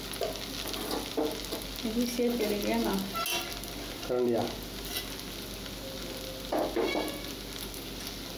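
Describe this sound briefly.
Noodles stir-frying in a kadai: a steady sizzle, with a perforated steel spoon scraping and knocking against the pan at irregular intervals as the noodles are tossed.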